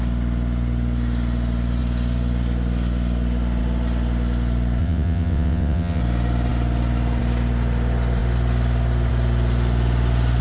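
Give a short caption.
Bobcat CT2025 compact tractor's diesel engine running steadily under light working load.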